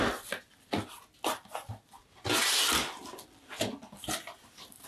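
Cardboard shipping box being opened by hand: packing tape tearing and cardboard flaps scraping and rustling, in several short bursts with the longest about halfway through.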